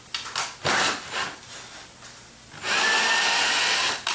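Cordless drill driving a brass screw into plywood: a few light knocks of handling, then the motor runs steadily for about a second and a half, starting a little past the middle.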